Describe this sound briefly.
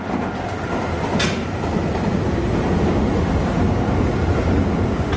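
A Nankai electric train running on the elevated track overhead.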